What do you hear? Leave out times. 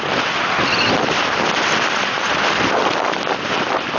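Wind rushing over the microphone of a mountain bike's onboard camera on a fast downhill run, with the bike rattling and knocking over rough, rutted dirt.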